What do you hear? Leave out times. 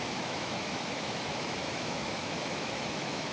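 Waterfall and the fast, rocky stream below it rushing in monsoon flood, a steady even rush of white water.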